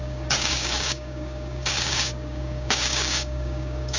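Flux-core arc from a Flameweld MTA1450 multiprocess welder crackling in four short bursts of about half a second each, roughly one a second, as thin exhaust pipe is welded in short runs. The welder has been turned down after running too hot, and this setting is judged better.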